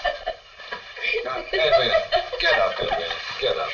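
Voices talking: film dialogue that the recogniser did not write down.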